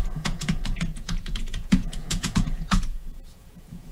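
Typing on a computer keyboard: a quick, irregular run of key clicks that stops a little after three seconds in.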